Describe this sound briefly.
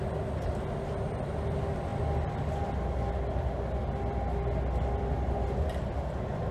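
Scania N94UD double-decker bus heard from inside while it cruises at steady speed: engine and road rumble with a steady whine.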